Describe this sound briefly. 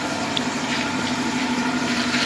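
A car engine idling steadily.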